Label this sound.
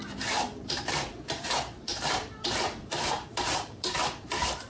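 mandoline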